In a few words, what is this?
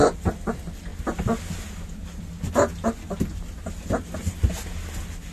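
puppy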